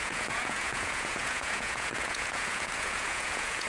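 Steady rain falling, with irregular sharp drops hitting leaves and stone.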